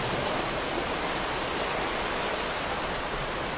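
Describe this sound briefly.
Ocean waves washing on a shore in a steady, continuous wash with gentle swells in level.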